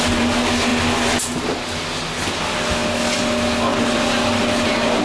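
Steady hum and whir of a heritage 1500 V DC electric train's equipment, with a constant low tone under it. A short click about a second in.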